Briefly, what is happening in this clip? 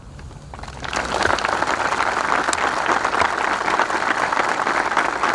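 Crowd applauding.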